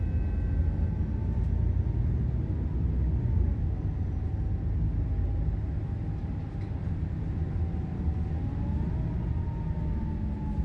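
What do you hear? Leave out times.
MAN ND323F double-decker bus running, its diesel engine drone under a whine that rises and falls with speed.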